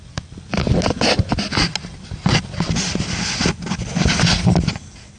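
Close rustling, scraping and irregular knocks of a phone being handled and moved, starting about half a second in and stopping near the end.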